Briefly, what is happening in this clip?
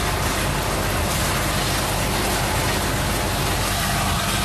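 Marinated char siu pork frying and sizzling in a nonstick pan as the pieces are turned with chopsticks.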